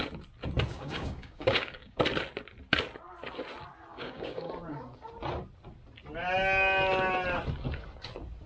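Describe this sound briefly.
Turkeys pecking dry treats out of a plastic bowl, a rapid run of sharp irregular clicks and taps.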